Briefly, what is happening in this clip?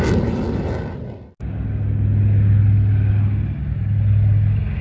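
An F-16's Pratt & Whitney F100 turbofan passing overhead.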